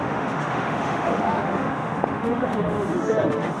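Indistinct voices of several people talking over a steady outdoor street background, with a single sharp click about two seconds in.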